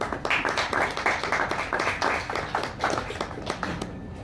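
Audience clapping: a short round of applause that starts almost at once and dies away after about four seconds.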